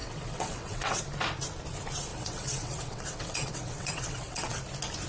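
Stainless-steel ladle stirring ground coconut paste into a simmering gravy in a steel kadai, clinking and scraping against the pan. There is a sharp clink right at the start and several lighter ones spread through.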